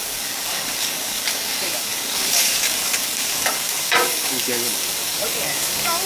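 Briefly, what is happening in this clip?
Beef patty, cheese and buns sizzling on a stainless-steel flat-top griddle, a steady frying hiss.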